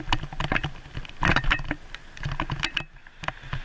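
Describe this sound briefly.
A bicycle rides over rough tarmac with a steady run of small rattles and knocks from the bike and its handlebar-mounted action camera.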